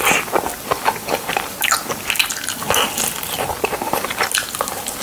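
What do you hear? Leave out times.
Close-miked eating of sauce-coated fried pork on the bone: biting, chewing and tearing meat off the bone, a constant irregular run of crunchy bites and chews.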